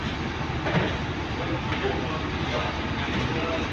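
Steady outdoor background noise with faint, indistinct voices, and one brief knock about a second in.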